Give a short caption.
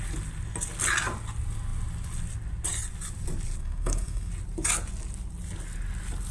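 A utensil stirring a thickening coconut, milk and sugar mixture cooking in a pan.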